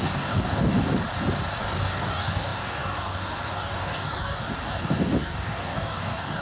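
John Deere 8850 tractor's V8 diesel engine running steadily under load while pulling a ten-furrow mouldboard plough through the ground, with a faint steady high whine over it.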